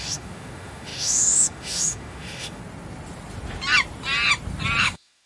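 Birds calling over a steady outdoor hiss: several quick high chirps that fall in pitch, then three stronger falling calls near the end, before the sound cuts off suddenly.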